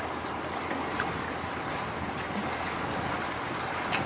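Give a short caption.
Steady rushing noise of a large container barge under way on a canal: its engine and the water wash blend together and grow slowly louder as it draws near.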